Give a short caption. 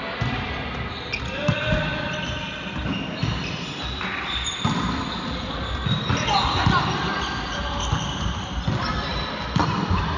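Indoor volleyball game: players' voices calling out over repeated hits of the volleyball and its bounces on the wooden gym floor, echoing in the large hall.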